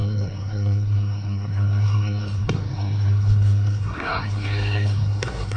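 Distant voices calling out across an outdoor ball field over a steady low hum, with a louder high-pitched call about two-thirds of the way in. Two sharp knocks, one about halfway through and one near the end.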